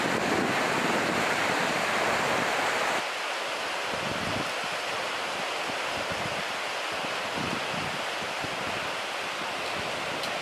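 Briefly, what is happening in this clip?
Steady rush of a mountain torrent running over rocks.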